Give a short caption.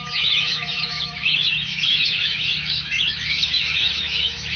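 A flock of nectar-feeding birds in flowering Xanthostemon trees, keeping up a dense, continuous chatter of high squeaky calls.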